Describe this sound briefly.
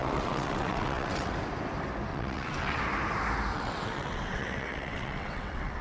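Street traffic: a road vehicle passing.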